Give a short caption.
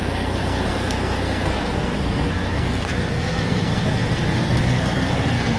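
An engine idling steadily, low and even.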